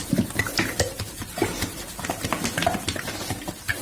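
Plastic shampoo bottle being shaken by hand: faint, irregular taps and rubbing of the hand on the plastic and the shampoo shifting inside.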